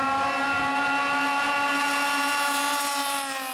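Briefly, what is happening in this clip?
Small two-stroke petrol engines of large-scale gas RC cars running hard at high revs. Their pitch slides down and back up as they race.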